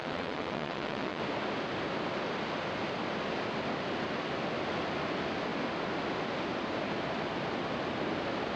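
Steady roar of a large waterfall: an even rush of falling water with no breaks or changes.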